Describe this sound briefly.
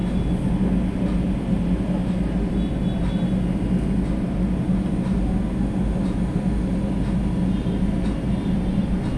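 Steady low hum and rumble in the kitchen, with faint scraping as a silicone spatula stirs pieces of beef liver through masala in a karahi.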